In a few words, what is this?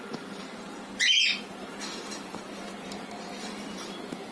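cockatiel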